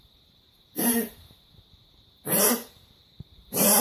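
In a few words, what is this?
dog cough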